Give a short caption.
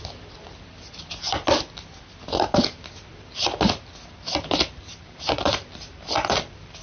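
Phonics flash cards moved one at a time through a hand-held pack.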